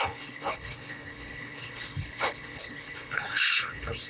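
Fillet knife sliding between a bass fillet and its skin on a wooden cutting board: a few short, irregular scraping strokes, with a longer, louder scrape about three and a half seconds in.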